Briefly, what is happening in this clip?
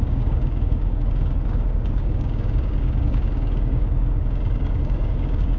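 A fishing boat's engine running: a steady low rumble with a faint hum above it.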